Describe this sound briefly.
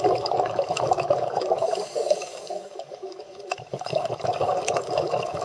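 Scuba diver's own breathing through a regulator, heard underwater: a short high hiss on each inhale.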